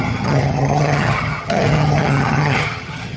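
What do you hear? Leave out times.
Pit bull and Malinois dogs growling and snarling in rough play, tugging and wrestling over a toy. Loud, near-continuous bouts with short pauses.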